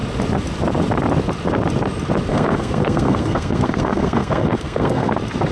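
Wind buffeting a moving camera's microphone, a rough, gusty rumble with irregular flutter throughout, over faint road and traffic noise.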